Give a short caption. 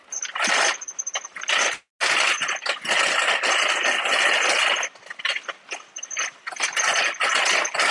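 Wire shopping cart rattling and clattering as it is pushed across a hard store floor, in uneven bursts with short pauses.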